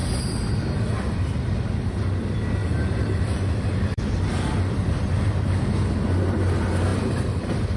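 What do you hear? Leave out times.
Double-stack container well cars of a Union Pacific intermodal freight train rolling past close by: a steady, loud rumble of steel wheels on rail. Brief high-pitched wheel squeals come a few times.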